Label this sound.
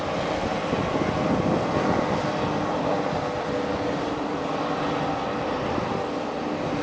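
outboard motor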